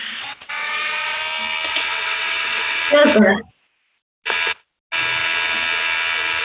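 A steady buzzing tone with many overtones that cuts out abruptly before the middle, returns briefly, then holds steady again. A short burst of a voice breaks in about two and a half seconds in.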